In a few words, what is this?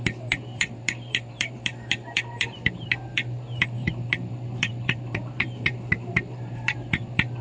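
connecting rod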